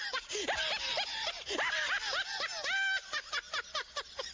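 High-pitched human laughter in quick, repeated bursts of giggling and cackling.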